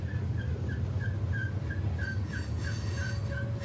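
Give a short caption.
Freight train of covered hopper cars rolling past close by: a steady low rumble of wheels on rail.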